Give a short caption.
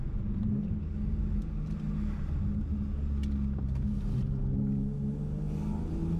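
BMW 328i E36's straight-six, breathing through a stainless exhaust and 6-into-2 header, heard from inside the cabin while driving: the engine note climbs under acceleration and drops back at the shifts of the manual gearbox.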